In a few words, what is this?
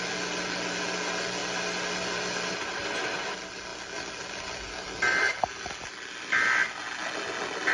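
radio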